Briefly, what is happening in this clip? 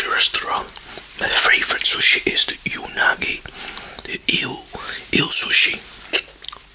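Close-miked wet chewing and mouth clicks from eating rambutan flesh.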